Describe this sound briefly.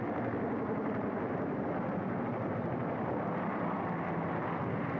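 UH-1 Huey helicopter's turbine engine and rotor running steadily, a constant noise with a low hum underneath.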